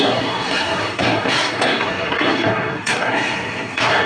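Utensils knocking against a stainless-steel kadhai while watery tomato-onion masala is stirred: about six sharp clinks, each with a brief metallic ring, spaced roughly half a second to a second apart.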